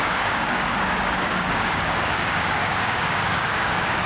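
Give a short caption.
Steady rush of road traffic on a busy parkway, unbroken throughout.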